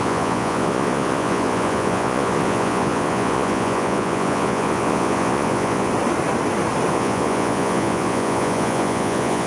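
The Rhine Falls, a large river waterfall, roaring: a loud, steady rush of white water pouring over rocks, with no breaks or changes.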